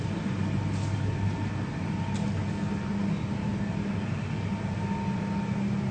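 Electric sliding gate opener running steadily with a low hum as it drives the metal gate open, the gate rolling along its track.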